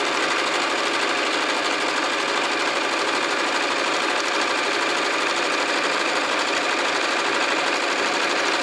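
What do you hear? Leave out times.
Domestic electric sewing machine running at a steady speed, stitching a long seam around the edge of layered, pinned fabric.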